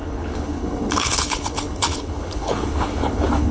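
A bite into a Great Value strawberry creme wafer cookie and chewing. A quick cluster of crisp crunches comes about half a second in, followed by a few softer crunches.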